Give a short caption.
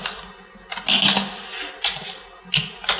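Typing on a computer keyboard: runs of quick keystrokes with short pauses between them.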